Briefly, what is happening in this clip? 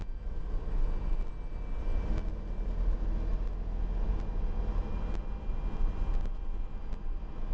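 Volvo B12BLE bus heard from inside the passenger cabin while driving: steady engine and road noise with a deep rumble, the engine note rising and falling as it runs, and a few brief knocks and rattles.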